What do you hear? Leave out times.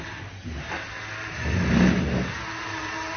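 A four-motor LEGO robot's electric motors whining as it drives.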